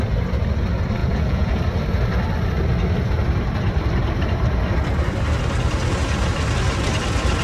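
Motorized rice thresher running steadily while rice sheaves are fed into it: a continuous low machine noise.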